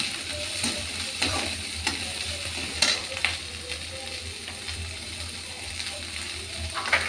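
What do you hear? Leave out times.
Chopped onions sizzling in hot oil in a kadhai while a perforated metal spatula stirs them, scraping and clinking against the pan at irregular moments. The onions have just gone in with ginger and garlic and are being fried to soften.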